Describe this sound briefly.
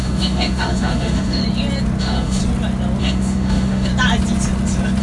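A woman talking into a microphone on a tour coach, over the coach engine's steady low drone.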